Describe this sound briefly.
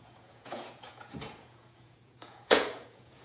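A few sharp knocks and clinks of cups and a blender jar against each other and the table while smoothie is poured.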